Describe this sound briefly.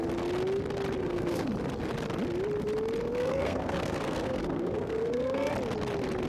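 Honda Civic Si engine running under load, its pitch rising and falling with throttle and gear changes.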